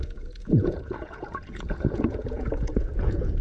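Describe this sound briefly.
Water sloshing and gurgling, with frequent small knocks and a steady low rumble underneath.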